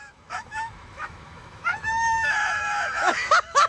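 Dog howling and yelping: a few short calls, then one long held howl about two seconds in, then a quick run of short yelps near the end.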